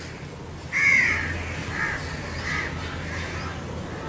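A crow cawing: three harsh caws about a second apart, the first one loudest.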